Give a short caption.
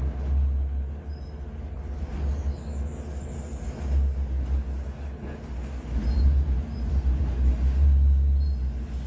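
Sheffield Supertram tram running along its track, heard from inside the car: a steady low rumble with a constant motor hum.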